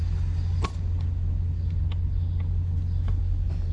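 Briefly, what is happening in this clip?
Ford Mustang Shelby GT350's 5.2-litre flat-plane-crank V8 idling steadily, heard from inside the cabin.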